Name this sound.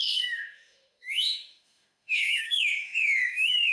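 songbird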